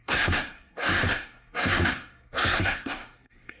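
Electric starter on a 2013 KTM 300 XCW's single-cylinder two-stroke engine cranking it in four short, slow bursts, about one every 0.8 s, without the engine catching. This is the slow cranking this model's retrofit starter is known for, here with a fully charged new battery.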